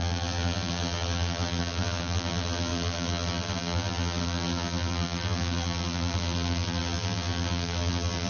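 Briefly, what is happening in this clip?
150 W CO2 flatbed laser cutter (Laserscript LS2515 PRO) running a cutting job on 3 mm cast acrylic: a steady hum and hiss from its air assist and fume extraction, with faint whines rising and falling as the cutting head speeds up and slows down.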